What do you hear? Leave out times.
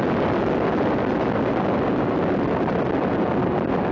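Yamaha R1 sportbike's inline-four engine at racing speed, heard onboard under a heavy rush of wind.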